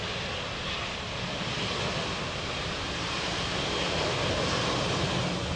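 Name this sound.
airplane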